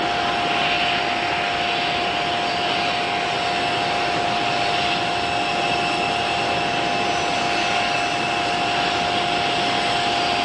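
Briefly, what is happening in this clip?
Airbus A320-family airliner jet engines running steadily, a constant high whine over a broad rushing noise.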